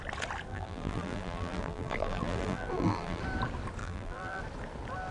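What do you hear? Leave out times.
A hooked largemouth bass splashing and thrashing at the water's surface as it is pulled in and grabbed by hand, with water dripping back into the pond.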